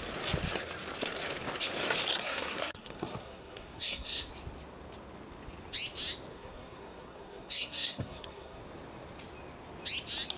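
Rustling and handling noise while walking, cutting off about two and a half seconds in; then four short high chirping animal calls, about two seconds apart.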